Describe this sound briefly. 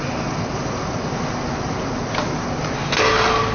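Stunt scooter wheels rolling on concrete with a steady gritty noise.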